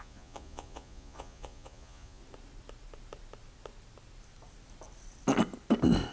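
Stylus tip tapping and scratching on a tablet's glass screen during handwriting: faint light ticks, a few a second. About five seconds in, a person clears their throat in two short, loud bursts.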